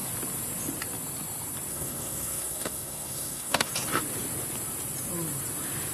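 Steady high-pitched insect chorus, with a few faint clicks a little under four seconds in.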